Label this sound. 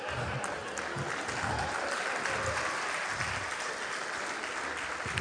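audience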